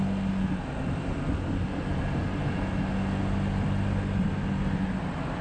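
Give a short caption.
2020 Yamaha SMax scooter's 155 cc single-cylinder engine running under way, over a heavy rush of wind noise.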